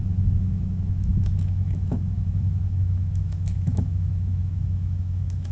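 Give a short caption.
Irregular light metallic clicks and clacks of .380 ACP cartridges being handled and pressed into Glock 25 pistol magazines.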